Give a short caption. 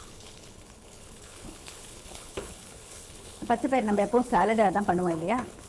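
Sprouted green gram sizzling in hot oil in a nonstick pan.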